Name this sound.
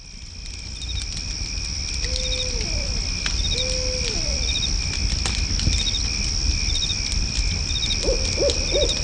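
night ambience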